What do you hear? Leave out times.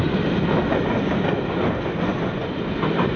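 Container freight train passing close by, its wagons' wheels clattering steadily over the rail joints with a continuous rumble and rattle.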